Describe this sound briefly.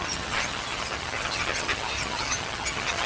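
A flock of waterbirds calling: many short, high calls overlapping one another, over a steady low rumble.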